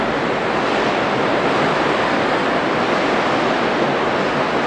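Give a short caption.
Trains running across a railway bridge: steady wheel-and-rail noise.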